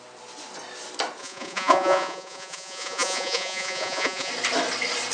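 Hands working the belt and worn idler pulley inside a dryer cabinet: a sharp click about a second in and a short scrape around two seconds, then a steady hissing rustle with scattered small clicks from about three seconds on.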